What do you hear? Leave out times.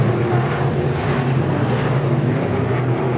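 Dirt late model race cars with steel-block V8 engines running on the track: loud, continuous engine noise whose pitch keeps rising and falling.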